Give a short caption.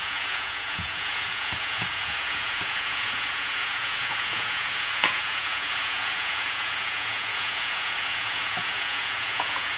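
Onion, mustard greens and carrot sizzling steadily as they stir-fry in oil in a frying pan.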